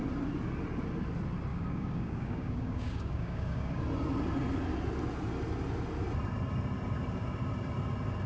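Steady rumble of a coach bus's engine and tyres heard inside the passenger cabin.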